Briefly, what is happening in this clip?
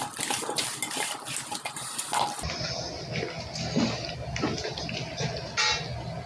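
Hands rubbing masala paste into a whole raw chicken in a steel pot, with small clicks and knocks of the meat and fingers against the pot.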